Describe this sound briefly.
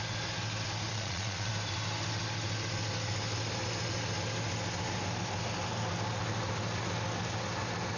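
V8 engine of a 1968 GMC pickup, fitted with a Holley 780 vacuum-secondary carburetor and an HHO water-electrolysis generator, idling steadily with a deeper tone on the exhaust.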